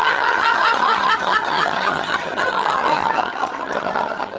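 A woman laughing heartily during a laughter-yoga exercise: quick repeated ha-ha pulses that grow gradually quieter.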